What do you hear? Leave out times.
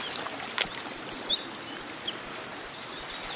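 Many small songbirds chirping, with quick trills of rapidly repeated high notes, over a steady hiss of outdoor background noise.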